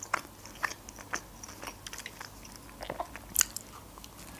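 Chewing and biting a toasted cheese sandwich close to the microphone: scattered soft crunches of toasted bread and wet mouth clicks, with one sharper crunch about three-quarters of the way through.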